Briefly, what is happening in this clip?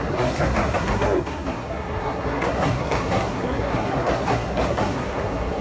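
A steam-hauled passenger train crossing a steel girder bridge.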